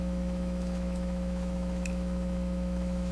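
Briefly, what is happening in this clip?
A steady low electrical hum, several fixed tones together, from the meeting room's sound system.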